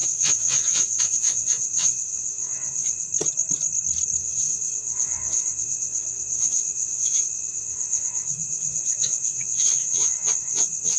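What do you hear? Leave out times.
Crickets trilling steadily at a high pitch, over a quick run of short scraping clicks from a knife scaling fish.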